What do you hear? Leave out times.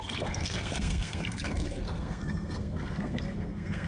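Canoe being paddled on open lake water.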